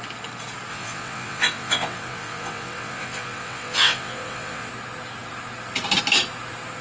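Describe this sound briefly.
Metal canning lid and screw band being put on a filled glass canning jar: a handful of short, separate clinks and taps of metal on glass.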